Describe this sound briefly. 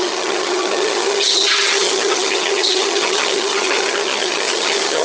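Tap water running at a restaurant wok stove, a steady rush with a steady hum underneath that starts abruptly just after a stir-fry has been plated. A few clinks and clatters of kitchen utensils come through it.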